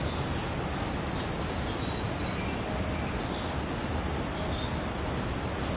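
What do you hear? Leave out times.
Outdoor garden ambience: a steady high-pitched insect drone runs under an even background hiss, with a faint regular tick and scattered short bird chirps.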